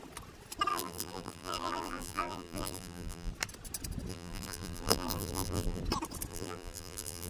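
Scattered metal clicks and clinks of a ring spanner on the bolts and of a Wabco truck air dryer's metal valve body being shifted on its canister as the unit is taken apart.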